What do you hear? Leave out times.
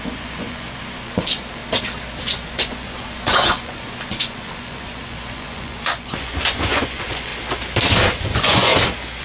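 Irregular knocks, clunks and scrapes of things being moved about on a concrete floor: a wooden board shifted, bricks picked up, a metal case carried.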